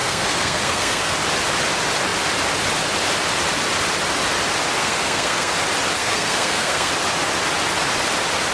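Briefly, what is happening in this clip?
Heavy rain falling steadily on forest foliage: a dense, even hiss with no letup.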